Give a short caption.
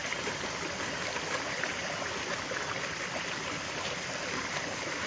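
Shallow rocky stream running steadily, water splashing over a small cascade between boulders into a pool.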